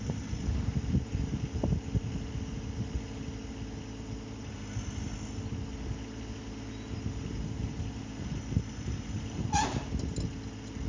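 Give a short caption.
Compact tractor engine running steadily, with a rough low rumble, while its front loader works.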